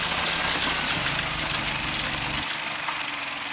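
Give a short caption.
Berco snow blower and John Deere Gator engines running steadily while clearing snow.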